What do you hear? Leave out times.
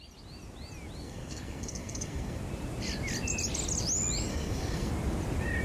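Birds chirping over a low outdoor background noise, fading in gradually after a brief silence.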